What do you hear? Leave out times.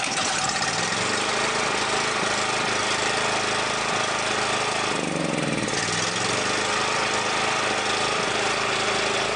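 Honda single-cylinder generator engine catching right after a recoil pull and running on choke.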